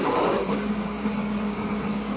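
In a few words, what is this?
pile driver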